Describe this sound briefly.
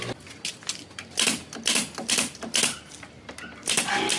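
Pneumatic brad nailer firing nails into a pine door frame: about sixteen sharp shots at an uneven pace, sometimes in quick pairs.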